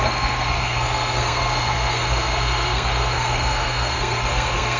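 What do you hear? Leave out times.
Electric heat gun running steadily, a constant blowing hiss over a low hum, aimed at an aluminum hub plate to expand it so the steel bearing pressed into it can come out.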